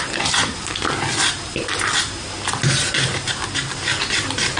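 A hand squelching and swishing through thick, foamy homemade dish wash (shampoo base, salt and water) in a plastic bowl, with irregular wet squishes as it is mixed.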